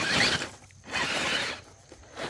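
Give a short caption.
Electric RC rock crawler's motor and geartrain whining in several short throttle bursts with brief pauses, as the truck climbs over rock.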